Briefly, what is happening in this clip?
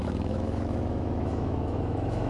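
Harley-Davidson Road Glide's V-twin engine accelerating away from a stop, its pitch climbing steadily.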